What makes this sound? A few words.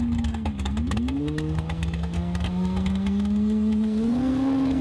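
drag car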